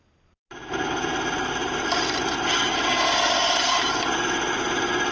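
Bandsaw running and cutting a small white plastic rod, starting abruptly about half a second in. The noise gets louder in the middle while the blade is through the plastic, then eases off a little.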